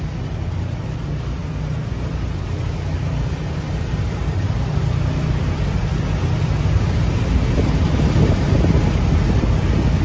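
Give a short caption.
Wind buffeting the microphone over the steady rumble of a small boat running across choppy water.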